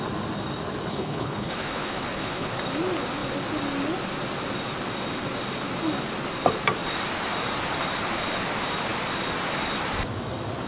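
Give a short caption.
Steady sizzling hiss of pork slices grilling over a charcoal fire and of prawns cooking in a wok.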